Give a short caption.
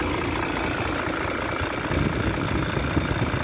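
Isuzu Forward truck's 6HL1 inline-six diesel idling steadily with its oil filler cap off for a blow-by check; no oil spits out of the filler.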